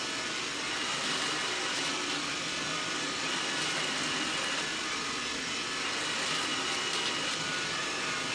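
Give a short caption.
Robot vacuum cleaner running steadily as it sweeps and sucks up rolled oats and powder from a wood-laminate floor, with a few short sharp clicks along the way.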